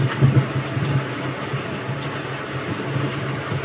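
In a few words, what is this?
rain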